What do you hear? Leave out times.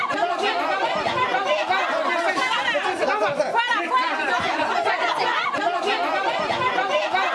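A crowd of many people yelling and shouting over one another during a scuffle, a dense, unbroken mass of voices.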